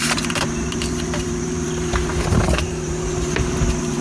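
A few faint clicks and light knocks of small loose parts being handled in a car's console tray, over a steady low hum.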